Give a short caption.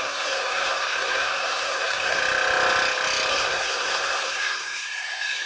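Carbide-cutter turning tool cutting a spinning silver birch bowl blank on a wood lathe: a loud, steady hiss of the cut peeling shavings off the wood.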